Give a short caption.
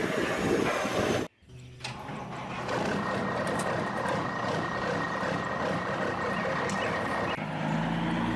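Heavy truck engine running, its pitch stepping up and down as the engine speed changes.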